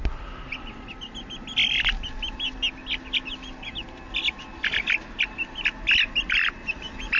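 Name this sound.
chicken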